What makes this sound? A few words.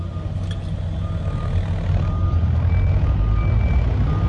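tractor engine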